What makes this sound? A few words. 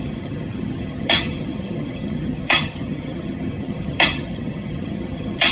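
metronome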